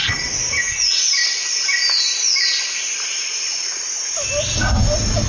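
Outdoor backyard ambience: short repeated bird chirps and a buzzy insect call that rises and falls in pitch, with low background noise coming back in near the end.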